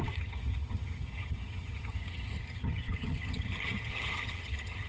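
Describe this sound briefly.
Muffled water and boat noise through a GoPro's underwater housing.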